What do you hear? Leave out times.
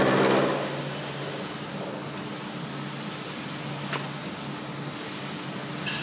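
Vertical milling machine's end mill face-milling a metal workpiece held in a vise, each pass 1 mm deeper: a loud, steady cutting sound with a hum of several steady tones.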